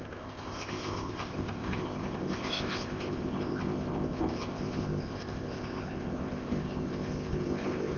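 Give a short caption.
An Alstom Citadis low-floor tram rolling past close by on curved street track.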